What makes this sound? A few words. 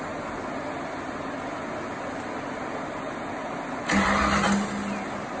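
car engine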